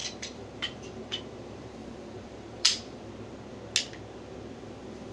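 Wooden toy train track pieces being handled off-camera: a scattered handful of sharp light clicks and knocks, the two loudest about three and four seconds in, over a steady low room hum.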